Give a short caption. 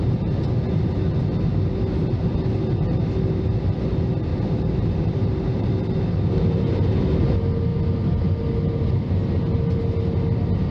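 Steady cabin noise of an Airbus A320-family jetliner on descent: a constant rush of air and jet engine drone.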